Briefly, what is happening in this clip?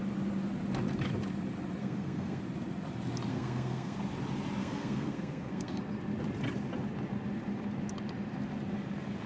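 Car engine running with tyre and road noise, heard from inside the cabin; the engine hum shifts in pitch a few times as the car slows and picks up speed. A few light knocks and clicks come through now and then.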